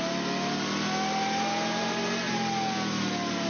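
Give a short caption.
Harley-Davidson motorcycle's V-twin engine revving.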